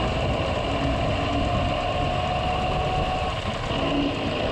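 Ford Model T's four-cylinder engine and planetary transmission running while the car drives, picked up right under the car at the transmission cover: a loud, steady mechanical rumble with a constant whine over it.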